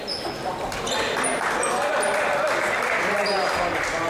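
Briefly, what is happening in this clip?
Gymnasium sound during a stoppage in a basketball game: scattered voices of players and spectators echoing in the hall, short squeaks of sneakers on the hardwood court, and a few bounces of the basketball.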